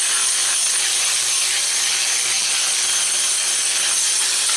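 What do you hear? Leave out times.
Electric angle grinder with a diamond bit running steadily against a concrete step, grinding down the edges of old paint to feather them smooth. Its steady motor whine carries the grit of the surface being ground.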